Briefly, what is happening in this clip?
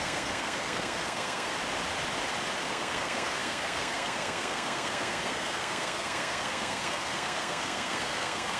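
Large waterfall plunging into a rocky river with white-water rapids below: a steady, unbroken rush of falling and churning water.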